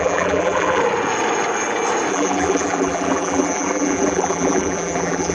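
Sud Aviation SE 3160 Alouette III helicopters flying past in formation. The high whine of their Turbomeca Artouste turboshaft engines sits over the rush of the rotors, and the whine falls slowly in pitch.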